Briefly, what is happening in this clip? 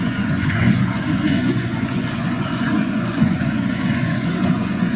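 Steady, even background noise of a large convention hall, mostly a low rumble, with no single event standing out.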